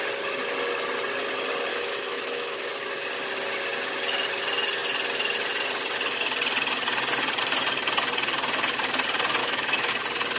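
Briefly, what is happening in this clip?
Milling machine running steadily with a slitting saw cutting a slot in a half-inch aluminium plate: a steady hum under the hiss of the cut.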